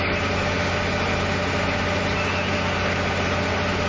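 A vehicle engine idling steadily, starting abruptly just after the start.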